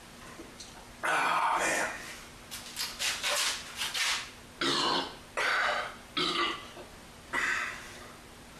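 A man belching repeatedly after gulping down malt liquor. There is a loud first belch just over a second in, a quick run of shorter sounds around three to four seconds, then four more separate burps through the rest.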